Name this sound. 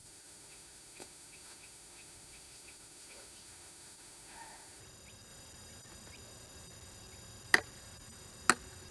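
hammer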